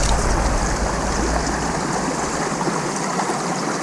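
Shallow stream water running steadily over rocks.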